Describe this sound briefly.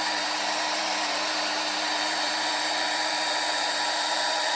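Electric polishing machine with a felt pad running steadily against car window glass, polishing out scratches with glass-polishing paste: a constant motor whine with the pad rubbing on the glass.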